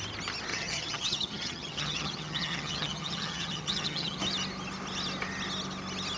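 Chorus of many birds calling at once: dense, overlapping high chirps and whistles. Under it runs a steady low hum that starts about two seconds in.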